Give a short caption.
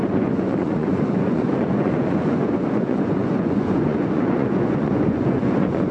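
Steady rushing noise of a high-speed catamaran ferry passing, its engines and wake mixed with wind on the microphone.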